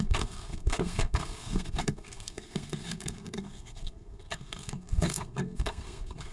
reel to reel tape machine tape and spool handling threading3
machine, spool